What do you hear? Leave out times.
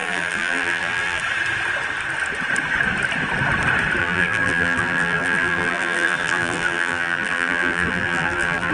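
Underwater ambient noise picked up by a diving camera: a steady, muffled hiss with scattered faint clicks.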